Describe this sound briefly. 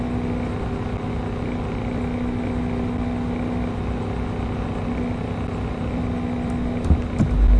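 A steady mechanical hum with a low drone over a hiss, unchanging for most of the time.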